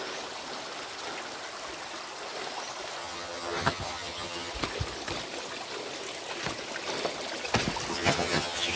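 A small hillside stream trickling over stones, a steady faint hiss of water. From about three and a half seconds in, irregular knocks and scuffs of footsteps on the rocky path come in, more of them toward the end.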